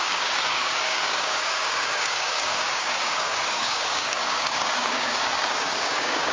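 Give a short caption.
Steady rolling rumble and clatter of an O-gauge model train running along the track: a Williams Jersey Central FM Trainmaster diesel locomotive pulling Lionel C&O hopper cars. The sound stays even throughout, with no horn.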